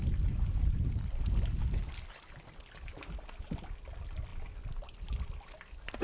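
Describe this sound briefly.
Water splashing and sloshing as trout are scooped out of a stocking truck's tank with a long-handled dip net and thrown into a pond.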